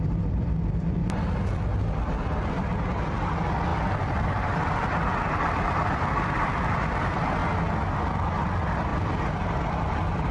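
Road noise inside a moving taxi's passenger cabin: a steady low rumble of engine and tyres with a hiss that swells in the middle and eases again.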